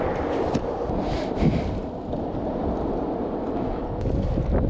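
Longboard wheels rolling on an asphalt path with wind buffeting the microphone, a steady rumbling rush. A couple of brief knocks come early, and more uneven rattles near the end.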